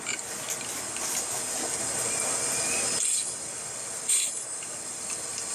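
Butter sizzling in a hot frying pan: a steady high hiss, with two short, sharper bursts about three and four seconds in.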